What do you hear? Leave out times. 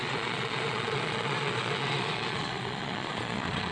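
Diesel tractor engines of a Farmtrac 60 and a John Deere 5210 working under heavy load in a tug-of-war pull, at high revs.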